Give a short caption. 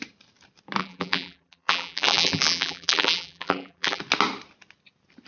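A plastic water bottle holding a coffee mixture being shaken hard in four spells.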